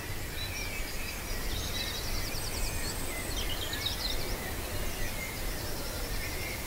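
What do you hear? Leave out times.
Dawn chorus: several songbirds singing at once, with rapid trills and high chirps overlapping throughout, over a steady low rumble.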